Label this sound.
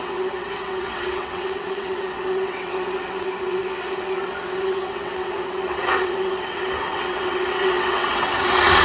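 heavy vehicle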